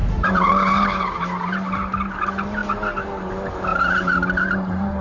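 BMW M2 Competition's twin-turbo inline-six held at steady revs while the rear tyres squeal through a donut. The squeal swells twice, about a second in and again near four seconds.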